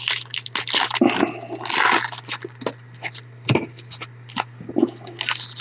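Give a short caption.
Baseball cards being handled and sorted by hand.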